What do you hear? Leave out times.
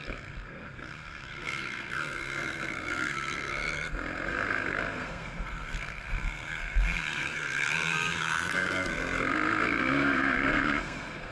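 Motocross bike engine revving up and down through the gears as it races a dirt track, heard from an onboard camera, with wind buffeting and several sharp knocks from bumps and landings.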